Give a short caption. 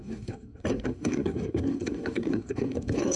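Two pairs of pliers clicking, gripping and scraping on the brass nut and body of a new Part 2 float valve as the nut is worked loose.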